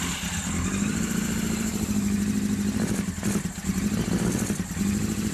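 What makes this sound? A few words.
motorcycle engine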